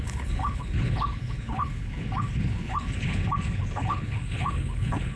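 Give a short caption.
White-breasted waterhen calls.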